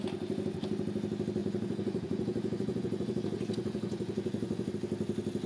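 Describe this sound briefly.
Pit bike trike's small single-cylinder engine running and being revved as it is ridden.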